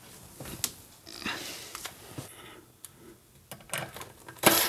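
Light clicks and rustles of handling, then near the end a cordless drill-driver starts suddenly and loudly, driving a screw up into the wooden shelf.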